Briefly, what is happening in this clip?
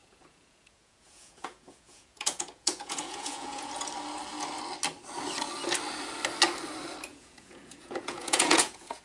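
NEC VC-N20EU Betamax VCR's mechanism giving scattered sharp clicks.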